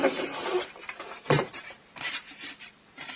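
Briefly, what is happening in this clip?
Handling noise of a glass picture-frame box with a foam base being pressed and moved on a tabletop: irregular scraping and rustling.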